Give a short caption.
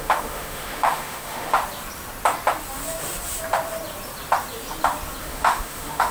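Chalk tapping and scraping on a chalkboard as words are written.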